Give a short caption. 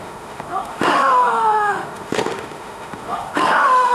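Tennis ball struck back and forth in a grass-court rally.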